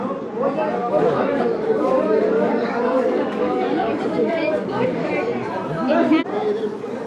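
Chatter of many people talking at once in a busy eatery, a steady babble of overlapping voices.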